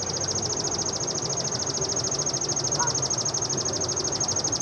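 An insect calling: a steady, high-pitched, rapidly pulsing trill that stops abruptly near the end.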